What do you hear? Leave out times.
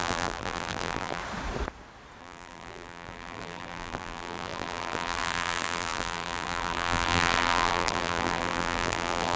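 Wind buffeting the camera's microphone.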